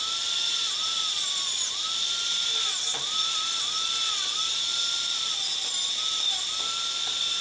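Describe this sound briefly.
A corded angle grinder switches on and grinds the rusty metal of an old bench end. Its motor whine dips in pitch over and over as it is pressed into the metal and recovers as the pressure comes off, over a steady high hiss.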